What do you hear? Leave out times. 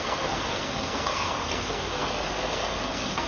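Steady market din: a constant noisy bustle with indistinct voices in it.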